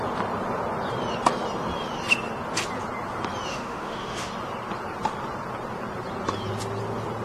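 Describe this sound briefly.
Birds chirping outdoors, many short falling calls, over a steady background hum, with a few sharp knocks scattered through.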